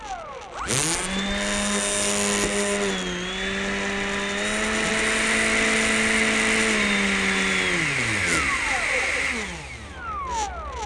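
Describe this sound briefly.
RC electric ducted fan whining as its motor is throttled. First comes a short burst that wavers and winds down.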